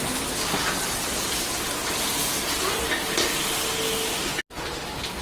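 Fish pieces sizzling as they fry in oil in a black iron pan, with one sharp metallic clink of the spatula against the pan a little after three seconds in. The sizzle cuts off abruptly just before four and a half seconds in, then a quieter hiss follows.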